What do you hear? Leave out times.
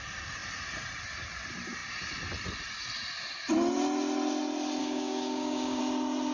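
Union Pacific 4014 Big Boy, a 4-8-8-4 articulated steam locomotive, moving slowly with a steady hiss of steam venting.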